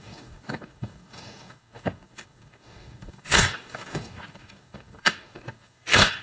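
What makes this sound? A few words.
nail gun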